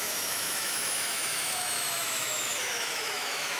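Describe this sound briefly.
Scalar SCR1 electric race car running on an eddy-current chassis dyno.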